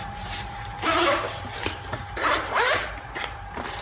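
Zipper on a Cordura binder case being unzipped in two pulls, one about a second in and another near three seconds.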